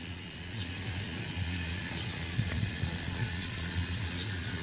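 Outdoor city-street background noise: a steady low rumble with a few faint clicks.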